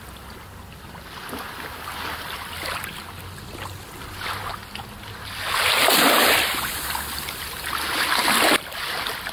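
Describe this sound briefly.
Wild birds chirping and calling.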